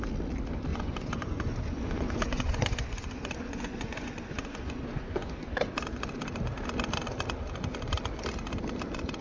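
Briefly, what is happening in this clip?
Mountain bike riding over a dirt singletrack: tyres rolling on the dirt, irregular clicks and rattles from the bike over bumps, and wind rumble on the handlebar-mounted camera's microphone.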